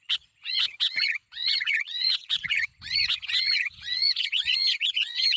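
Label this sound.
bulbul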